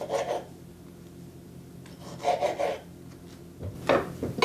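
Serrated knife sawing through a Roma tomato on a bamboo cutting board: three short rasping cuts about two seconds apart, the last the loudest, as the tomato is cut into cubes.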